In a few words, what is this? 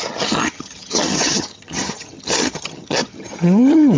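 chewing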